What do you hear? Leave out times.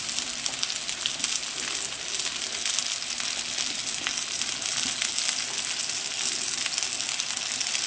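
King mackerel steaks frying in butter in a nonstick pan, a steady sizzle with fine crackling.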